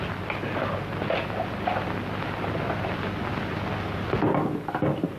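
Steady hiss and crackle of an early-1930s optical film soundtrack, with a few sharp clicks about four to four and a half seconds in.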